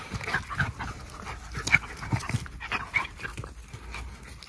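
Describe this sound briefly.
Jack Russell terriers panting, with many short, irregular dog sounds.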